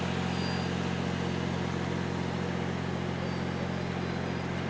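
An idling engine making a steady low hum that does not change.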